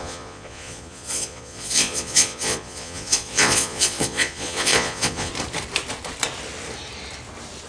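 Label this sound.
drill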